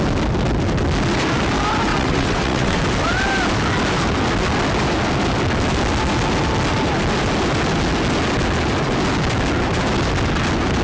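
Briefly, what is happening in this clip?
Aerial fireworks bursting in a dense, continuous barrage of bangs and crackles.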